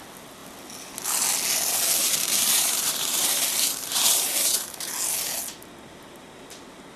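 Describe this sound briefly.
Dry short-grain sushi rice poured from a cup into a cast-iron skillet of simmering broth.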